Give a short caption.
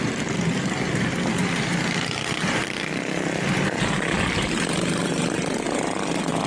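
Loud engine noise.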